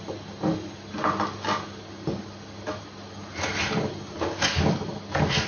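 Knife cutting cooked chicken into small cubes on a cutting board: faint, irregular taps and knocks of the blade on the board, coming more often in the second half.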